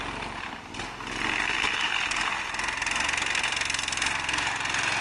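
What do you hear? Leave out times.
Small engines of homemade snowmobiles running. The first grows steadily louder as it comes closer, its pitch wavering up and down with the throttle.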